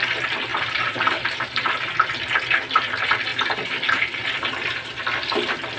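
Breaded chicken cordon bleu deep-frying in a small saucepan of hot oil: a steady sizzle with many small crackles.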